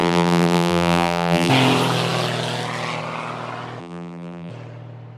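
Airplane flying past: the roar swells to a peak about half a second in, its engine tones drop in pitch as it passes, then it slowly fades away.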